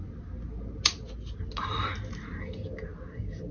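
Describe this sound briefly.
Plastic packaging handled by hand.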